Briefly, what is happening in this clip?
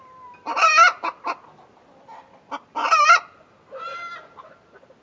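A hen cackling.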